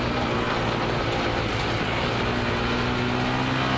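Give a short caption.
Snowmobile engine under way.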